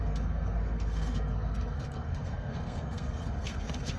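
Steady low rumble inside a car's cabin, the engine idling with the air conditioning running, with a few faint ticks. The lowest part of the rumble eases about halfway through.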